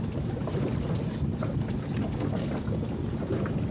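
Wind rumbling on the microphone over choppy sea, with water splashing and a few faint clicks.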